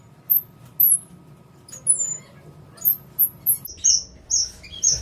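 Small caged birds chirping: many short, high, falling chirps, several a second, over a faint steady hum.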